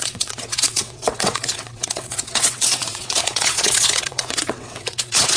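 Packaging of a Score football card hanger box being torn open by hand: a dense run of crinkling and tearing crackles, loudest about halfway through and again near the end.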